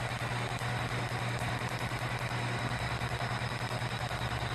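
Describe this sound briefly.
Tattoo-removal laser firing: a rapid run of faint sharp clicks from the pulses hitting the skin, with a few louder snaps, over the laser unit's steady low hum.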